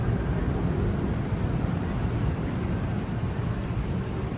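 Steady city street traffic noise: cars driving past with a low, even rumble.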